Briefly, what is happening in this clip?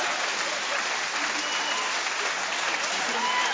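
Concert hall audience applauding and cheering, steady clapping with many voices calling out and cheering over it.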